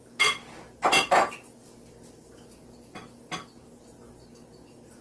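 Dishes and utensils clinking and knocking: a sharp ringing clink about half a second in, a quick cluster of knocks around a second in, then a few lighter taps.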